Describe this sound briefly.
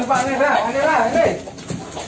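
Indistinct talk from people nearby.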